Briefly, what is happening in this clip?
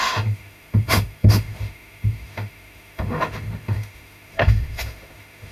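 Soft scratching and rubbing of a felt-tip marker colouring fly-tying wing material, among scattered small taps and clicks of handling on the bench.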